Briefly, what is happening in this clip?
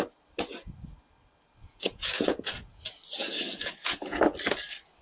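A Stanley steel tape measure being handled on a sheet of lead: the blade drawn out and slid and lifted, making several short bursts of metallic rattling and scraping with sharp clicks.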